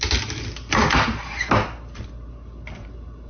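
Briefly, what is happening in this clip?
Knife cutting Brussels sprouts in half on a wooden cutting board. Each sprout gives a short cluster of sharp knocks as the blade goes through and strikes the board.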